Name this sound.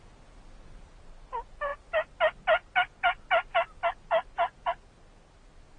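turkey yelp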